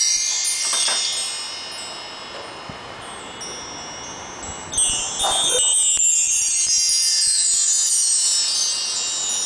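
Bar chimes with 25 solid 10 mm metal bars ringing in high, shimmering tones that slowly fade. About four and a half seconds in, a new run across the bars sets off a fresh cascade of tones that rings down again.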